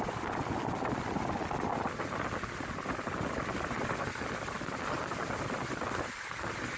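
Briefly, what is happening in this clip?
Wind buffeting the microphone through an open window of a moving vehicle, with the vehicle's road noise underneath.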